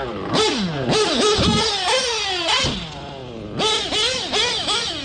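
Novarossi .25 two-stroke nitro engine in a TLR 8X-T truggy revving up and down over and over, its pitch rising and falling with each blip of throttle, with a brief lull about two and a half seconds in. The engine is still on a rich break-in tune.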